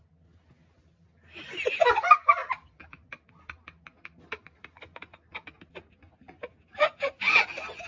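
Black-and-white domestic cat yowling, with a loud call of bending pitch about two seconds in and another near the end. A run of faint clicks fills the gap between them.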